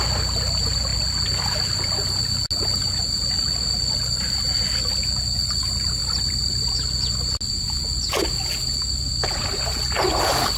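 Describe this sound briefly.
Water trickling.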